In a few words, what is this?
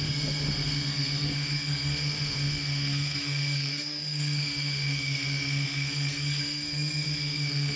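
drone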